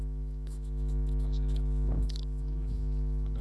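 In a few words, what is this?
mains hum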